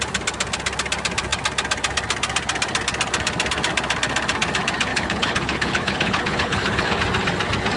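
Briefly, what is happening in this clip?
Tractor engine running steadily under load while pulling a potato digger, with a fast, regular clatter from the machinery.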